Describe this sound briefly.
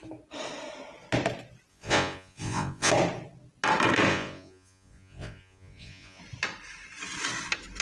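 Red carrots being grated on a flat stainless steel hand grater: quick, rapid rasping strokes in two spells with a short pause between. A few separate knocks come before the grating starts.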